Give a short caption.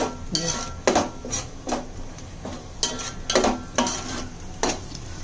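A spoon stirring and scraping ground masala paste frying in oil in a pot.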